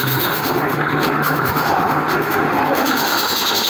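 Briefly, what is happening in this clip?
Small brush scrubbing a wet, soapy laptop motherboard.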